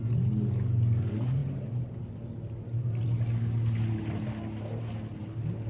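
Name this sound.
boat engine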